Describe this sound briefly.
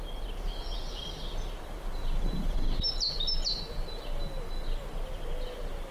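Morning birdsong.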